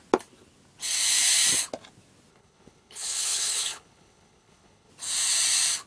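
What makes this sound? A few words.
barn owl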